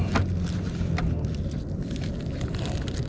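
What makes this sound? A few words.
motor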